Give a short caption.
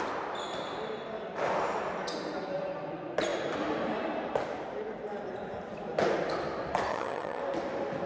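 One-wall paddleball rally: a series of sharp, irregularly spaced hits of the ball off paddles and the wall, echoing in a large hall.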